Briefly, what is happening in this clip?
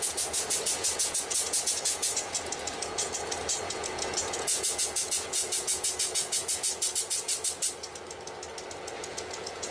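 Diesel-hauled freight train running by, engines working, with a fast regular pulsing clatter.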